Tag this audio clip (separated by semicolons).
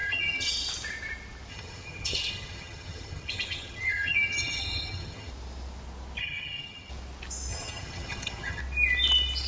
beautiful; bird; birds; birdsong; calls; field-recording; nature